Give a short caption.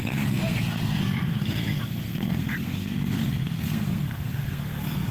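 Dirt-bike engines running and revving up and down as off-road motorcycles ride through, with many spectators talking and calling out over them.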